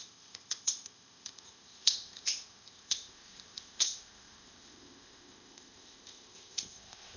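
Homemade butterfly knife (balisong) being flipped in the hand: sharp metal clicks and clacks as the handles swing and slap around the blade, about ten in quick succession, then a pause and one more click near the end.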